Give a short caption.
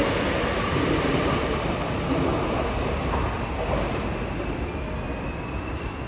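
A Seoul Subway Line 7 electric train pulling out of the station and accelerating away.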